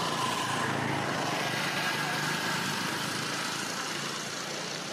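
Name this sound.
vehicle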